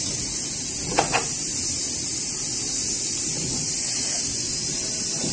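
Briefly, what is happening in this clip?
Steady hiss of a pot of meat cooking on a gas stove.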